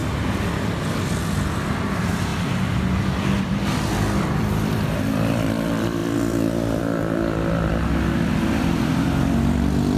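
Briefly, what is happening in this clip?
Road traffic passing close by: car and motorcycle engines driving past.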